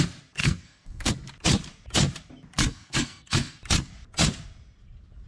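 Hammer blows, about eleven steady strikes at a little over two a second, stopping about four and a half seconds in.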